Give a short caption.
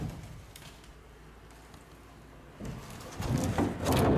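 Knocks and bumps of a fiberglass fish-hold hatch lid being opened and handled on a boat deck.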